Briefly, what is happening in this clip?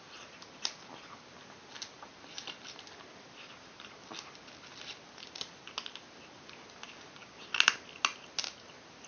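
A kitten eating dry kibble, with short crunching clicks throughout.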